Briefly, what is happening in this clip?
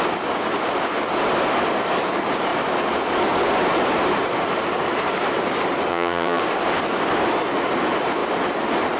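Soviet-built 81-717/714 metro train running at speed through a tunnel, heard from inside the car at the doors.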